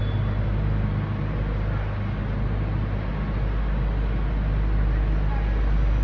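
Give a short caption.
Railway station platform ambience: a steady low mechanical hum with faint background noise.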